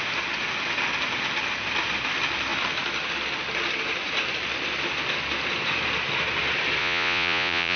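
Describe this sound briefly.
Heavy rain pouring down on pavement and trees.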